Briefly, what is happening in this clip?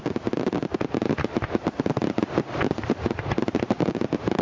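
A professional aerial fireworks display in a dense, continuous barrage.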